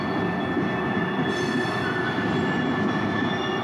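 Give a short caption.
Freight train cars rolling slowly through a track junction, their steel wheels squealing against the curved rail in several steady high tones held at once over a continuous rumble of the train.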